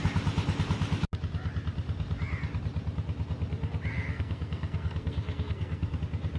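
An engine running steadily with an even, fast low beat of about ten pulses a second. A bird chirps twice over it.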